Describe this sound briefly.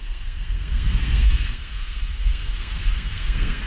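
Wind buffeting the microphone in a constant low rumble.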